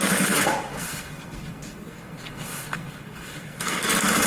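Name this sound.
sewing machine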